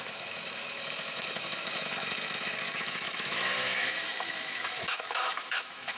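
Small motorcycle engine running and revving, growing louder over the first four seconds as the bike is wheelied. From about five seconds in comes a run of loud, sharp scraping and clanking strikes, two to three a second, as the bike stands near vertical on its 12 o'clock bar on the asphalt.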